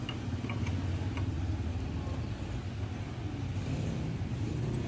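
A motor vehicle engine running steadily with a low hum, with a few light metal clicks in the first second and a half as a socket wrench is fitted onto a scooter's front brake caliper bolt.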